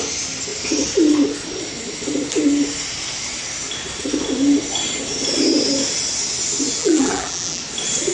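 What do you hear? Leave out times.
A flock of caged homing pigeons cooing.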